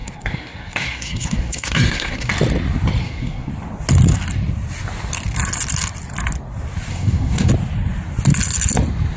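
Flag pole rings with metal carabiner clips clinking and clattering as they are handled and picked up off concrete, a series of sharp metallic clinks, with the loudest clusters about one and a half, three and a half and eight and a half seconds in.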